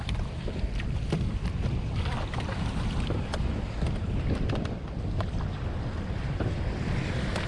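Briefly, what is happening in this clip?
Wind buffeting the microphone over a steady low rumble of the small boat and the sea.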